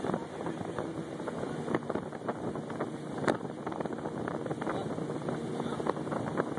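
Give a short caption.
Motorboat running steadily at speed, with water rushing past the hull and wind buffeting the microphone.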